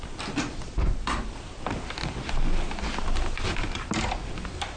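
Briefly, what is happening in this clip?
Handling noise from a handheld camera carried around a small room: scattered knocks, clicks and rubbing.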